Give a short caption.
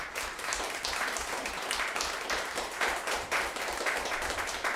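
Audience applauding.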